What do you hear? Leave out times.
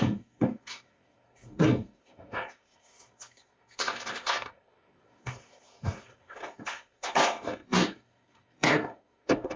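A sealed tin of Upper Deck Series 2 hockey card packs being unwrapped and opened by hand, with irregular crinkling, tearing and rustling of wrapping and foil packs and a few sharp knocks and taps.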